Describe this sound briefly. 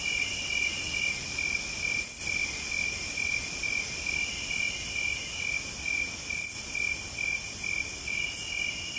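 Night insects chirping: a steady, fast-pulsing trill.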